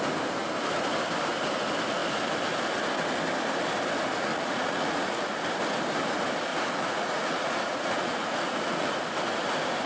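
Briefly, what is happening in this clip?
Heavy torrential rain pouring down, a loud, steady, even hiss with no let-up.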